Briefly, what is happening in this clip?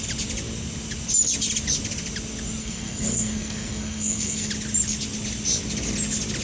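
Hummingbirds chattering around feeders.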